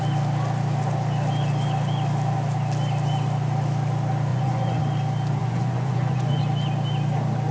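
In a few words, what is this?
bird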